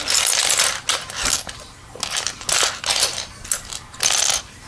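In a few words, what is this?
Lego bricks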